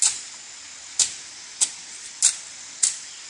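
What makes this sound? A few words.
knocking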